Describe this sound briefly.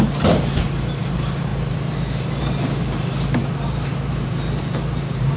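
Wire-mesh crawdad traps being handled: a few light clicks and knocks of metal.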